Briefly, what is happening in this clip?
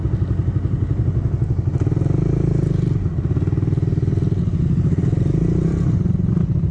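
Suzuki Raider 150 Fi single-cylinder four-stroke motorcycle engines running as the bikes ride along, heard from on board one of them.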